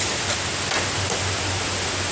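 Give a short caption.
Arrows striking a straw bale target.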